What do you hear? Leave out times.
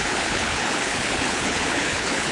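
Steady rushing of a small waterfall and the creek below it, water tumbling over rocks. A few faint low thumps sound through it.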